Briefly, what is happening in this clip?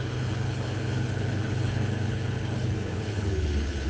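John Deere 329D compact track loader's diesel engine running at a raised speed.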